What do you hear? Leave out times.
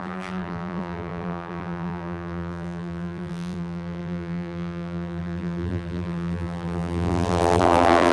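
CH-7 Charlie ultralight helicopter flying, its engine and rotor a steady drone that slowly grows louder.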